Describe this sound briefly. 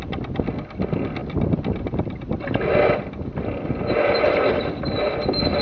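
Wind buffeting the microphone aboard a J/111 sailboat under way, a steady low rumble.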